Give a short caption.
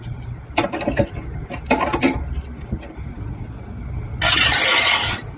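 Hand rubbing strokes, like sanding or filing on a small part.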